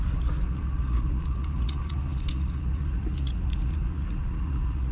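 A person eating cooked yabbies: chewing, with small scattered clicks and crackles as the shells are peeled by hand, over a steady low hum.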